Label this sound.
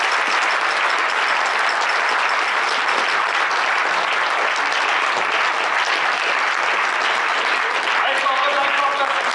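applause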